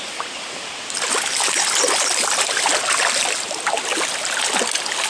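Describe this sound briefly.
Stream water running.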